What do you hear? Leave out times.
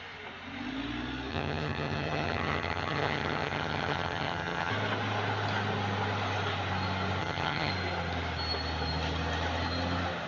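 Caterpillar D6R XL bulldozer's diesel engine running under load as it pushes through trees and brush.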